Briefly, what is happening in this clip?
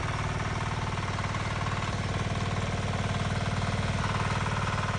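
Diesel engine of a dual rotary power weeder running steadily and loudly, with a fast, even chug.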